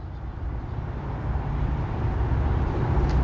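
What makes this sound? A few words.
outdoor ambience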